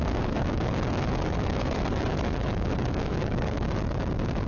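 Starship's Super Heavy booster firing its Raptor engines at ignition and liftoff, together with the pad's water deluge: a loud, steady, deep noise with no break.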